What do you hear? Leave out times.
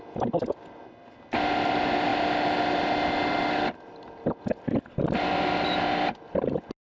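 Metal lathe running, turning down a replacement stepper-motor shaft: a steady machine whine with several held tones over a cutting hiss. It comes in three stretches that start and stop abruptly, with quieter gaps holding a few clicks.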